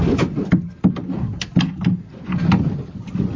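A run of irregular knocks and clicks as fishing rods and gear are handled aboard a small boat.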